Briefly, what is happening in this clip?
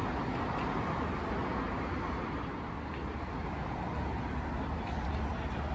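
Steady road traffic noise from cars and buses on a busy multi-lane city avenue.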